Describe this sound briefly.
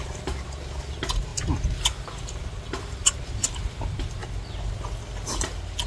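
Close-up chewing of crisp raw green mango slices: many sharp, irregular crunches, with a steady low rumble underneath.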